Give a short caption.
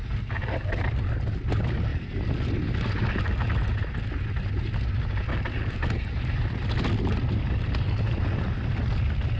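Wind buffeting an action camera's microphone on a fast mountain-bike descent of a rough natural trail, a heavy constant rumble under a dense clatter of ticks and knocks from tyres, chain and frame over the ground.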